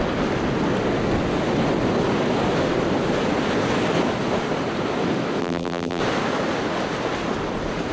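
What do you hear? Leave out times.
Ocean surf breaking and washing ashore.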